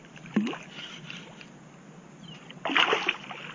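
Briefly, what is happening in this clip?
Fighting a hooked redfish from a plastic kayak.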